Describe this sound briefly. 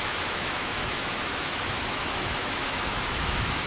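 Heavy thunderstorm rain pouring down, a dense steady hiss.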